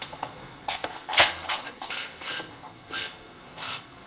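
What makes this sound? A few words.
paintbrush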